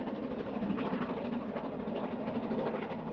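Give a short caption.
Mainline steam locomotive working a passenger train, its chuffing exhaust heard over the clickety-clack and rumble of the coaches on the rails.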